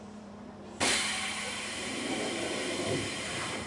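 Compressed air hissing out of a Keikyu 1500-series train's pneumatic system: a sudden loud hiss starts about a second in and fades slowly over about three seconds.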